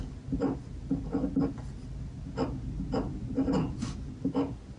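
Pen writing and drawing on paper: faint short scratching strokes, about two a second.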